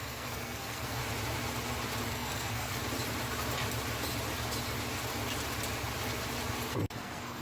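Pak choy and okra sizzling in a hot pot with vinegar just poured over them: a steady hiss with faint crackles. It cuts off abruptly about six and a half seconds in with a brief thump, and a quieter steady hiss follows.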